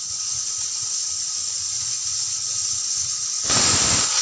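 Aluminium stovetop pressure cooker on a gas flame hissing steadily as steam escapes at the weight valve. Near the end comes a short, much louder blast of steam: the cooker's first whistle, the sign that it has come up to full pressure.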